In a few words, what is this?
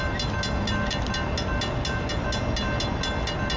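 crossing bell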